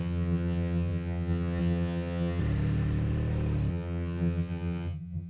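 Motorcycle engine running at a steady cruising speed, heard onboard as a loud, even low drone that cuts off abruptly about four and a half seconds in.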